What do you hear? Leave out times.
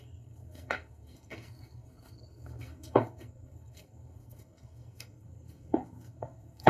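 Soft wheat dough kneaded by hand in a plastic bowl on a wooden board.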